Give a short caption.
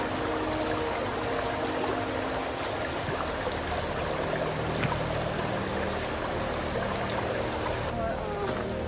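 Mountain creek rushing over rocks, a steady wash of water noise.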